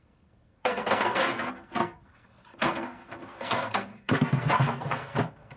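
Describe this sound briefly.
A clear plastic refrigerator crisper drawer being handled and slid into the bottom of the fridge compartment.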